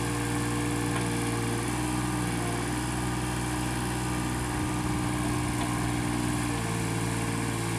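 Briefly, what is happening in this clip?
New Holland LS125 skid steer loader running and maneuvering, its engine holding a steady pitch under a whine that steps up and down in pitch several times as it drives and works the bucket.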